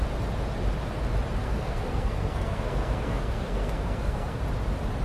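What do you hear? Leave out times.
Blizzard wind blowing steadily: a continuous rushing noise with a deep low rumble and no gusts or breaks.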